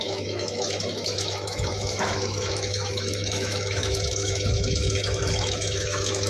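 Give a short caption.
Samsung 7 kg top-load washing machine filling: water from the inlet pours and splashes into the drum onto foamy clothes, over a steady hum.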